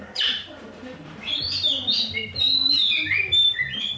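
A short loud burst, then a sulphur-crested cockatoo singing a run of high whistled notes that step up and down, dropping lower towards the end.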